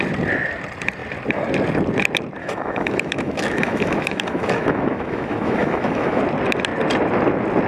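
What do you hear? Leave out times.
A cyclocross bike ridden over rough ground: knobby tyres rolling on dirt, with frequent clicks and rattles from the bike and wind on the microphone.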